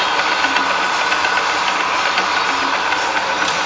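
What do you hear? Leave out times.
Mysore Kirloskar Enterprise 400 heavy-duty lathe running, a steady mechanical hum and whir from its spindle drive.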